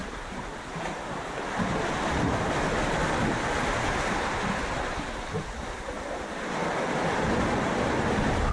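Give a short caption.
Sea surf washing in over rocks and pebbles, swelling and easing, with wind buffeting the microphone; the sound changes abruptly a few times where the footage is cut.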